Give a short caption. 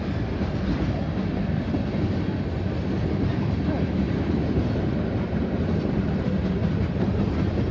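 Freight train cars rolling steadily past at close range, their steel wheels running on the rails with a continuous low rumble.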